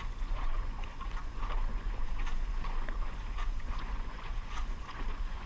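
Dragon boat paddles catching and pulling through the water in unison, rhythmic splashes and rushing water at each stroke, with wind buffeting the microphone.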